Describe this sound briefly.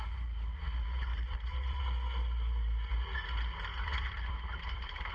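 Open-cockpit track car's engine running hard at speed.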